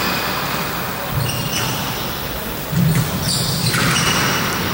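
Squash rally on a glass court: the ball smacks off racket and walls a few times, about one to two seconds apart. Short high squeaks come in between.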